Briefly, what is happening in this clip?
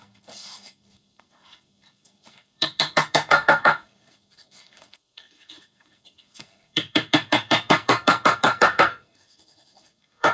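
Varis random orbital sander with a dust-extraction hose running steadily.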